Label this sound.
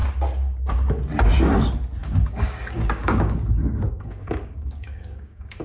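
RC truck chassis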